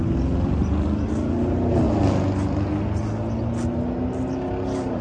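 A motor vehicle's engine running as it travels along the street, a steady hum that grows louder toward the middle and drops slightly in pitch near the end.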